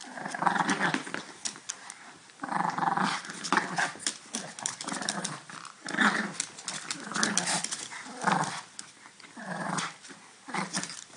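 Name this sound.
dog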